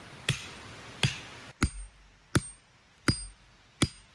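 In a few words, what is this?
hammering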